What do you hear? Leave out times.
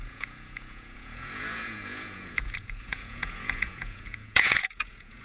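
ATV engine running with the revs rising and falling as it rides over a snowy trail.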